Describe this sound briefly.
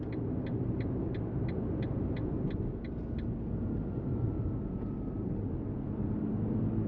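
Fiat Panda 1.0 BSG mild hybrid's three-cylinder petrol engine running with tyre and road noise while driving in town.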